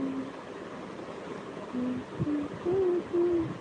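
A woman humming a slow tune: one low note held briefly at the start, a pause, then a run of short notes from about two seconds in.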